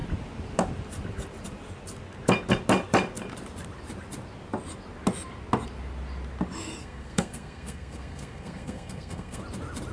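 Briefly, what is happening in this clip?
A cleaver chops red onion and garlic on a wooden cutting board. The blade knocks on the board in quick runs.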